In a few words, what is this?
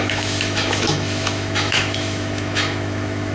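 plastic toy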